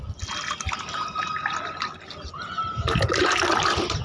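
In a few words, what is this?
pouring water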